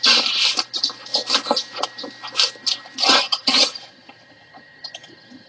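Wrapping paper and tape on a parcel crinkling and crackling as the tape is slit with a small box cutter: a quick, irregular run of crackles for about four seconds, then only faint handling sounds.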